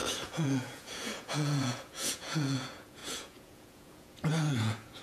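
A man breathing hard through a burning mouth after eating the Paqui One Chip: quick hissing in-breaths alternating with short voiced "hah" out-breaths that fall in pitch, about one a second, the loudest about four seconds in. It is his reaction to the chip's extreme chili heat.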